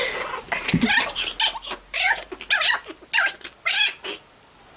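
A kitten and a puppy play-fighting: a run of about eight short, high squeals, one every half second or so, ending about four and a half seconds in.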